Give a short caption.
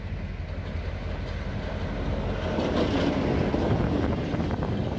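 A diesel locomotive approaches, its engine growing steadily louder.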